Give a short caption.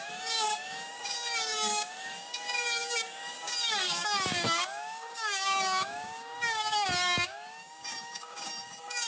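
An angle grinder with a sanding disc sanding a wooden slab: a rough scraping hiss with scattered clicks.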